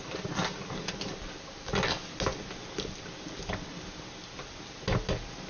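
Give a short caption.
Silicone spatula stirring a thick, creamy pot pie filling in a steel pan.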